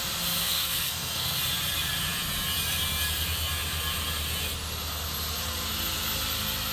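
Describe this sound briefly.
A handheld power tool used on the motorcycle frame, running steadily. Its high whine starts up several times and each time dies away slowly.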